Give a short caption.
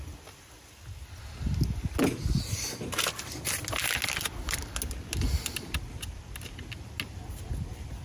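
Small clicks, taps and scrapes of tools and iPhone parts being handled during a housing transfer, with a few short scratchy passages.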